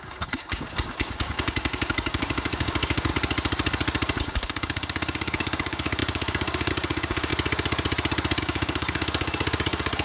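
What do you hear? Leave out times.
Wheel Horse 856 garden tractor's 8 hp Kohler single-cylinder engine being started.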